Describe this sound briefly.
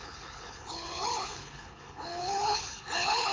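1/8-scale RC buggy motor revving up and backing off again and again, a whine that rises in pitch, holds and drops, several times in quick succession.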